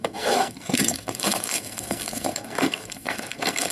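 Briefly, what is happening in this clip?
Foil trading-card packaging being handled and torn open by hand: irregular crinkling and crackling with short tearing sounds.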